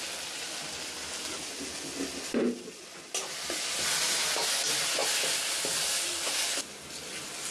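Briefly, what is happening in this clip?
Brinjal and spices sizzling in a steel kadai on a gas stove while a metal spatula stirs and scrapes.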